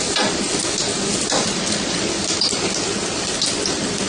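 Spinach-leaf pakoras deep-frying in hot oil: a faint steady sizzle broken by a few sharp ticks and crackles, the loudest about a second in.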